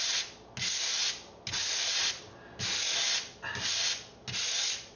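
Sandpaper on a hand sanding pad being rubbed back and forth over dried drywall joint compound, a hiss that comes in about six strokes, roughly one a second.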